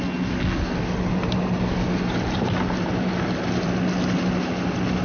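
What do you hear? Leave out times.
Scattered clicks and knocks of hands working the plugs, an extension cord and a remote on/off switch of a shop vacuum that stays off because its own power switch is not turned on. Under them, a steady low hum and a wind-like rumble.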